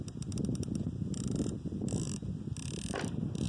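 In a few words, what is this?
scope turret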